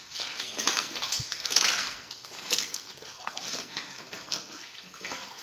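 Spirit box radio giving out choppy, hissing static that breaks up irregularly.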